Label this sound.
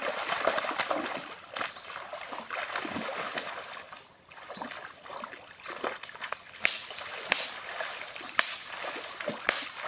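water splashing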